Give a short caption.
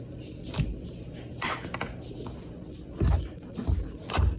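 Fingers poking and pressing soft slime in its tub, making irregular wet pops and clicks, about ten of them, some with a soft thud.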